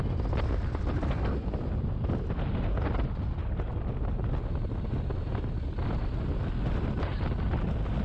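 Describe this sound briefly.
Wind buffeting the microphone of a camera riding on a BMW R 1250 GS motorcycle: a loud, steady low rumble broken by frequent short gusts. The bike's boxer-twin engine and road noise run underneath.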